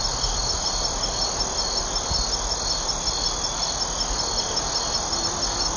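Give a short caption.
Garden ambience of chirping insects: a steady high-pitched trill with an even pulse, over a low rumble.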